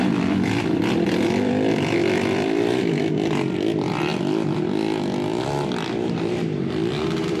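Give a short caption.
A pack of enduro motorcycle engines revving and accelerating together, many engine notes rising and falling at once.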